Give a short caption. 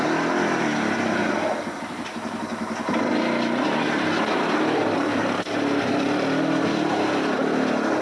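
Old red four-wheeler's (ATV) engine running as it is ridden in circles, its note rising and falling with the throttle.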